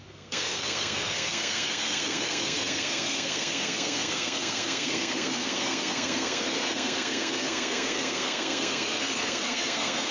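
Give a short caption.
High-pressure water jetter blasting water along a channel drain.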